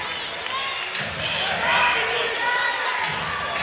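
Basketball being dribbled on a hardwood court, with arena crowd murmur and faint distant voices.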